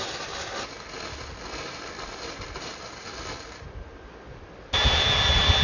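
Flux-core wire welder arc crackling during a weld for about four seconds, then stopping. About four and a half seconds in, a power tool starts up and runs loudly with a steady high whine; this is the loudest sound.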